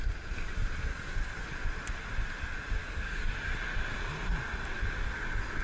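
Wind buffeting the microphone of a camera riding on a moving tandem bicycle, a low, gusty rumble over a steady hiss from the ride.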